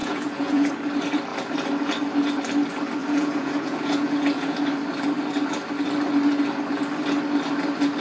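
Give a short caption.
A steady low hum with an even rushing water-like noise and scattered faint clicks.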